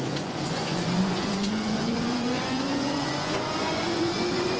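Mud Dog 1200 hydro excavator truck running under load, its engine and hydraulic hum climbing slowly in pitch and levelling off near the end, as the machine works the ejector plate to unload the debris body.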